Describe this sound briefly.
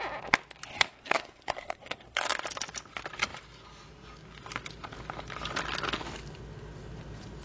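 Metallic foil wrapper of a large chocolate egg being crinkled and peeled off by hand, a dense crackling rustle.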